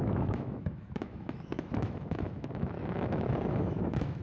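Aerial fireworks display: a dense, unbroken run of booming and crackling shell bursts, the loudest bang about four seconds in.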